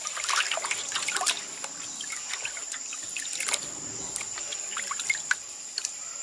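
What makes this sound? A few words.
water splashing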